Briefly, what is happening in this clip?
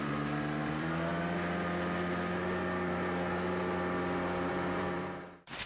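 A motor vehicle engine running steadily.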